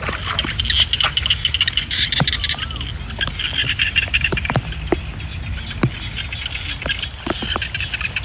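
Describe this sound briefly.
Bare feet splashing and squelching through shallow muddy water and wet grass, step after step.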